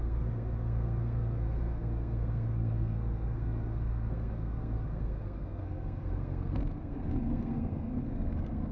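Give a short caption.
Light aircraft's piston engine and propeller running steadily from inside the cockpit.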